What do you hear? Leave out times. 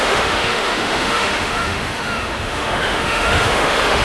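Ocean surf washing and breaking in a steady rush.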